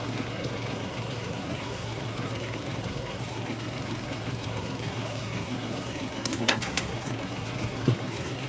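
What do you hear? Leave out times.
Small boat's engine running steadily at low speed as it idles along.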